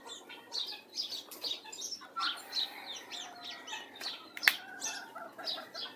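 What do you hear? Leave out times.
Chickens clucking and calling in quick short notes, with scattered sharp clicks and crunches among them.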